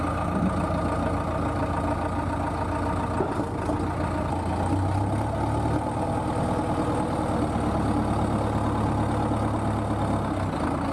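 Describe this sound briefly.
Vehicle engine running sounds.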